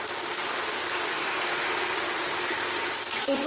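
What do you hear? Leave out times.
Sliced onions, green chillies and curry leaves sizzling in hot oil in a nonstick frying pan, stirred now and then with a wooden spatula.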